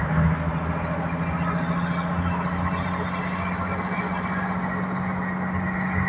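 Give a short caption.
Road traffic with approaching trucks.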